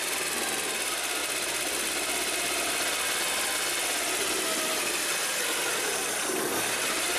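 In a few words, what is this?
car engine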